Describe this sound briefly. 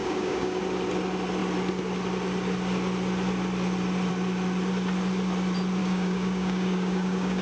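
Ditch Witch SK900 mini skid steer's engine running steadily under load as it digs, with a few sharp knocks over the engine noise.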